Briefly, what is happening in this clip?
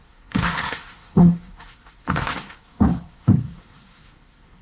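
Tarot cards being shuffled and laid down on a table: a run of short rustling swishes and soft knocks.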